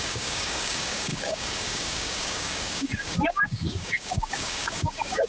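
Steady hiss from a remote audio feed, then short, broken fragments of a voice and clicks in the last few seconds.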